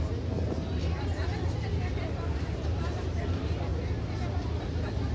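Steady low drone of a passenger ferry's engine under way, with passengers talking over it.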